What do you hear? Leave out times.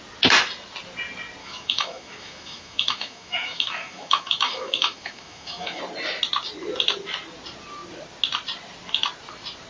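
Computer mouse clicking: many short, irregular clicks.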